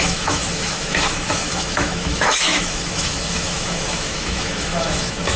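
Wooden spoon stirring chopped onions frying gently in oil in a non-stick pan: a faint, steady sizzle with scattered light taps and scrapes of the spoon on the pan, the loudest a longer scrape about two and a half seconds in.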